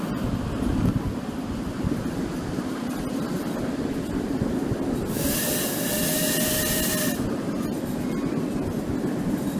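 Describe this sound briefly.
Miniature steam railway heard from aboard its passenger carriages: a steady rumble and clatter of small wheels on the track.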